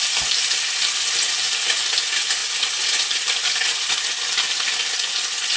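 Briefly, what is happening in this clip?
Fish fillets frying in butter in a hot skillet: a steady, slow sizzle with fine crackling, the pan at the right heat for blackening.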